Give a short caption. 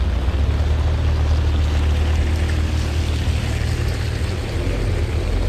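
Steady rain falling, heard as an even hiss.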